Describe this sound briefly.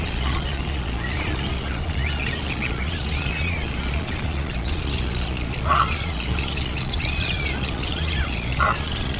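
Birds calling: repeated short, arched chirps.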